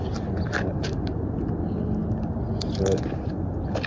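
Steady low wind rumble on the microphone, with a few light scuffs and clicks of footsteps on gritty pavement.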